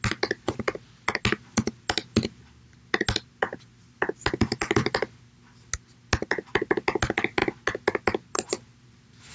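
Typing on a computer keyboard: key clicks in several quick bursts with short pauses between, as a server address, username and password are entered.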